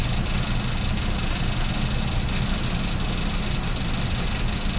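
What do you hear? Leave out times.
A steady low hum or rumble, like machinery or ventilation running, holding even throughout.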